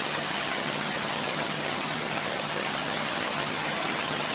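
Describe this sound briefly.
Steady rain falling on a tile roof and dripping from its eaves, an even hiss that stays at the same level throughout.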